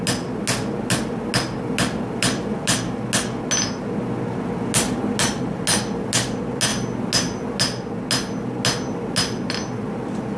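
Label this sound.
hammer on anvil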